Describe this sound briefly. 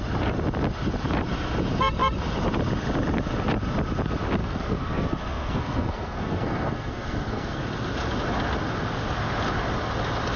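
Steady rumble of a vehicle travelling along a road.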